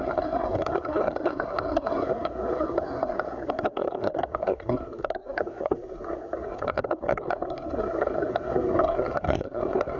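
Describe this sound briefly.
Mountain bike riding over a dirt track: steady tyre and ride noise with a low rumble, broken by frequent sharp knocks and rattles from bumps in the trail.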